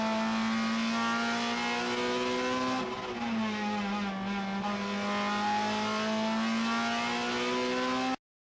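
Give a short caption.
Honda Civic EG6's four-cylinder engine at high revs, heard from inside the cabin on a race track.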